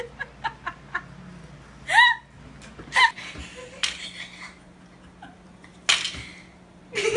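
A person laughing in short choppy bursts near the end, after two brief high-pitched rising squeals in the first half and a few small clicks.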